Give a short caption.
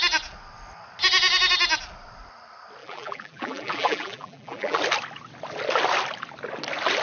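A run of animal calls.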